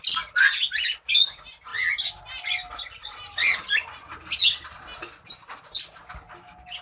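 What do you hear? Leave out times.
Cockatiels calling during mating: a dense string of short, high chirps and squawks, some with brief bending notes.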